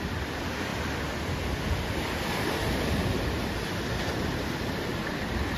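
Steady ocean surf washing on the beach, with wind buffeting the microphone.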